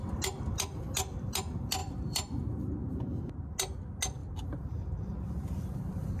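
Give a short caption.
A hammer striking a nail punch to pierce a spin-on oil filter so it drains before removal.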